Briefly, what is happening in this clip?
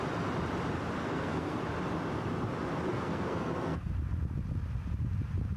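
Steady rushing road and wind noise of a car travelling at high speed.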